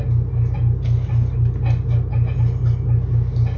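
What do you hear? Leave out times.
A steady low hum, pulsing evenly.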